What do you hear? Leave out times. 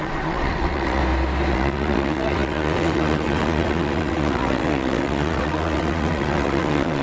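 Scania DSC1171 11-litre six-cylinder turbo diesel engine, rear-mounted, running under way as the bus drives, heard from inside the cabin.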